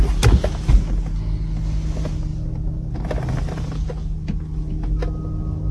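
Scattered faint clicks and rustles of hands and a phone moving over a car's interior trim and seat, over a low steady hum.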